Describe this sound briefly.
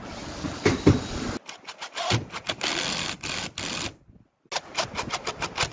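Cordless impact driver driving screws into a pine cabinet frame.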